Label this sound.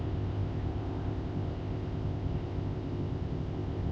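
car wash dryer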